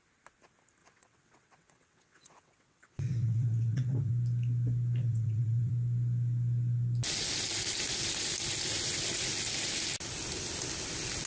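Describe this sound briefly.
Food sizzling and crackling in a frying pan.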